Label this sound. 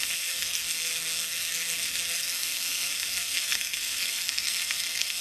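toy motor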